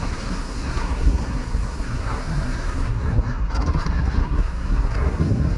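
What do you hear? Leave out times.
Wind buffeting the microphone over the rumble and rattle of a mountain bike riding fast down a dirt trail, with scattered knocks from the bumps.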